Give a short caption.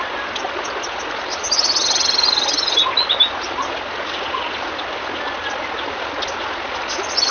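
Steady rush of running water from a stream.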